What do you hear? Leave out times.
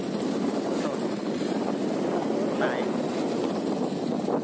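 Motorcycle engine running steadily while riding, mixed with road and wind noise.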